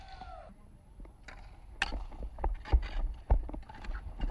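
Dek hockey play: sticks, ball and shoes clacking and scuffing on a plastic sport-tile court, as a string of sharp clicks and knocks. The loudest knock comes about two seconds in.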